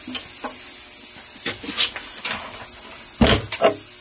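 Wooden coffin-top sewing machine cover being handled, with faint small knocks and then two wooden knocks near the end, the first one loud.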